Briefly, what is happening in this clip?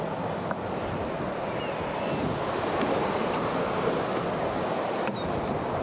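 Steady rush of wind on the microphone mixed with moving sea water around a boat, with a couple of faint clicks.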